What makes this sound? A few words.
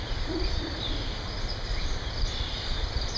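birds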